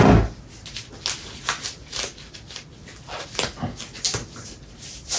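A single solid thump about a third of half a second in, as the just-removed 3.5-inch desktop hard drive is set down on the table. Scattered light clicks and rustles of handling follow.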